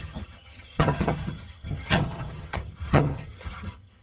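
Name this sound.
hand tools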